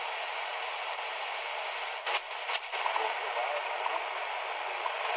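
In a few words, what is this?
radio static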